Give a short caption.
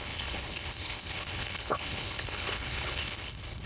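Chili simmering and sizzling in a cast-iron Dutch oven over coals, with scattered small clicks.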